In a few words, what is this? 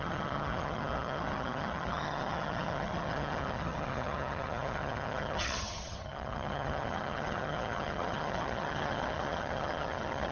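diesel engine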